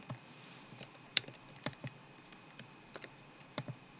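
Computer keyboard and mouse clicks: a dozen or so scattered single taps at an irregular pace, the sharpest about one and a half seconds in.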